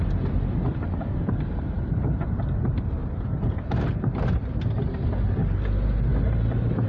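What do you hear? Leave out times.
A road vehicle driving, a steady low engine and road rumble.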